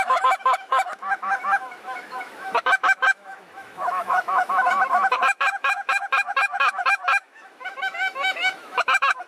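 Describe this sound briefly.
A huge flock of snow geese flying over, calling constantly: a dense chorus of many overlapping high honks and yelps, thinning out briefly a few times.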